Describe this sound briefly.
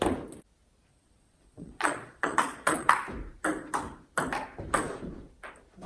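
Table tennis ball clicking back and forth, struck by paddles and bouncing on the table in quick alternation.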